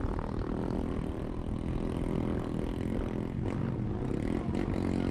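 A 4x4 vehicle's engine running steadily as it drives over rough riverbed ground.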